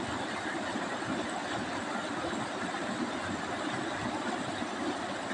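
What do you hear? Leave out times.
Stream water rushing steadily over a low rocky cascade.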